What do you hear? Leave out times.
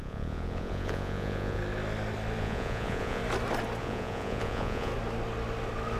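Boom PYT Revolution 50cc scooter engine and belt drive under way.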